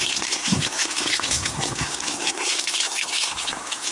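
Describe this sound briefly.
Small waves lapping and trickling against a gravel lake shore, a constant light patter of little splashes.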